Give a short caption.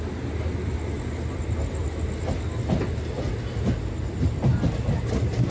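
Passenger train coach rolling along the track, heard from its open doorway: a steady low rumble of wheels on rail.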